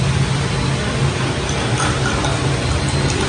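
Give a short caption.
Milk tea being sipped through a straw.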